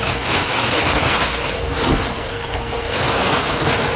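Thin plastic shopping bag rustling and crinkling as it is handled, with soft irregular crackles.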